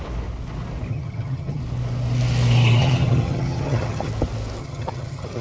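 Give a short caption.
Rainstorm: steady rain with a constant low rumble.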